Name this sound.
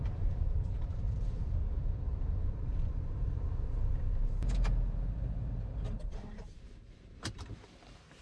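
car interior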